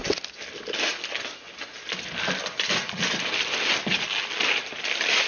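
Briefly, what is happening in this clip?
Christmas wrapping paper being torn off a boxed present and crumpled, a dense crinkling and rustling that comes in repeated loud swells.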